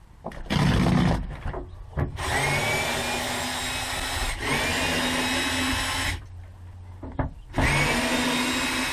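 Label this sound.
cordless drill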